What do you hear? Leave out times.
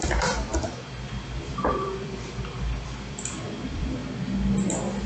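A few faint clicks of a computer mouse and keys over a low steady hum.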